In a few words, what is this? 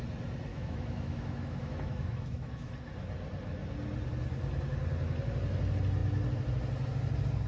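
lorry engine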